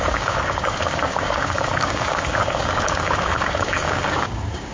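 Fish curry simmering in a pot: a faint, steady patter of small bubbles popping at the surface. It fades out near the end.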